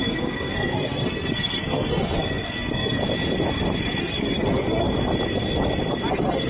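Busy city street noise: a steady low rumble of traffic at an intersection, with no clear single event.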